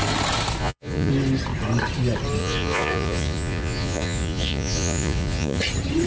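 Small birds chirping faintly, with a couple of sharp clicks from a knife working onions.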